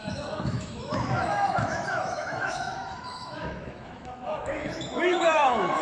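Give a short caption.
Basketball bouncing on a hardwood gym floor during play, amid players' and spectators' voices echoing in a large sports hall.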